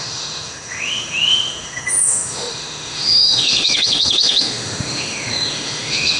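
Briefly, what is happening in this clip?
Birds chirping and calling.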